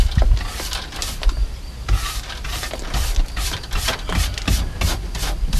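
Stiff hand brush sweeping the wooden floorboards of a rabbit hutch in a quick run of short, irregular strokes, brushing droppings down through the wire mesh.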